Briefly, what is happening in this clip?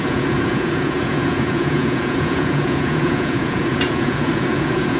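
Soup boiling hard in a stainless steel pot on a gas burner: a steady bubbling rumble mixed with the burner flame.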